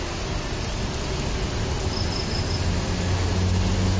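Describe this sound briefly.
Street background noise.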